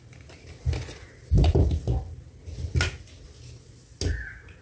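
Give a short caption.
Small plastic toy kitchen pieces handled by hand: separate bursts of rustling and rapid clicking as the hard plastic pieces rub and knock together.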